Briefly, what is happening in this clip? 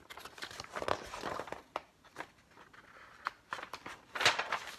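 Picture book being handled and its pages turned.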